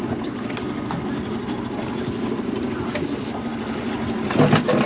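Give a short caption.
Steady low rumble of a small fishing boat at sea, with wind on the microphone.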